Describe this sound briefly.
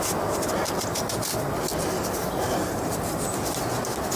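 Small pocket knife cutting and peeling the tough, leathery skin off a prickly pear cactus pad: an irregular string of crisp clicks and snicks over a steady background hiss.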